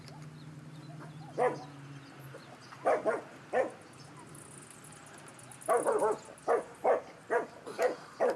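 A dog barking: a few single barks in the first half, then a quick run of barks, two or three a second, from about five and a half seconds in.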